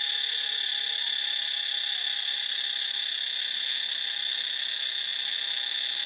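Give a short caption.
Cicadas singing.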